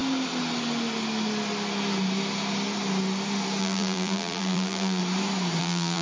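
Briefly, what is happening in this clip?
IH Super Farm class pulling tractor's turbocharged diesel engine running flat out under load as it pulls the sled.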